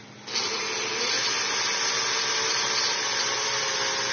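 Cordless drill with a small bit running and drilling a hole through a fence charger's circuit board. It starts about half a second in, runs steadily for about four seconds, and stops just before the end.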